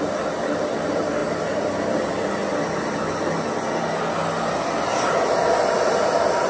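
Handheld hair dryer blowing steadily at close range, the rush of air swelling a little louder about four and a half seconds in.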